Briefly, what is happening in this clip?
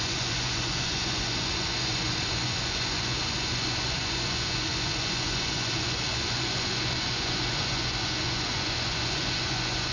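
EF210 electric freight locomotive standing with its equipment running, giving a steady, loud electric hum with a constant low drone and high whine.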